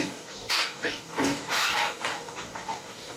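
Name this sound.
metal chain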